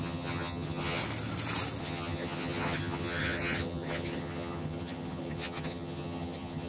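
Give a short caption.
Cord being wrapped and pulled tight around crossed branches to lash a camp-frame joint: intermittent rustling, brushing leaves and light knocks and clicks. A faint steady low hum runs underneath.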